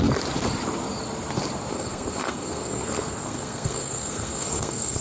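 A steady, high-pitched insect trill, with a thump at the very start and a few faint clicks.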